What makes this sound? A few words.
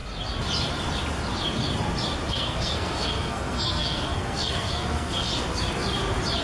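bird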